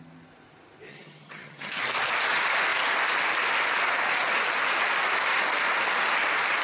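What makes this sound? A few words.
applause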